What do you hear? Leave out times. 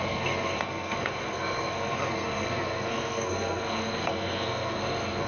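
KitchenAid stand mixer running its metal food grinder attachment at speed 4, grinding raw chicken hearts with a steady motor and gear whine. About ten sharp clicks and knocks are scattered through it.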